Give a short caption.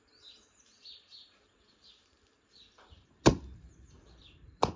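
A large kitchen knife slicing raw lamb on a wooden cutting board: short scraping strokes through the meat and a few knocks of the blade on the board, with birds chirping faintly behind.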